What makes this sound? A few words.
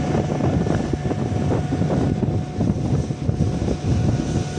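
boat engine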